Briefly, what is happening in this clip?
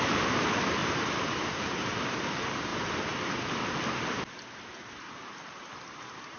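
Steady rain falling and splashing.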